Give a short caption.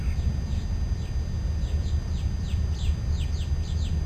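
Small birds chirping over and over in quick short calls, over a steady low rumble.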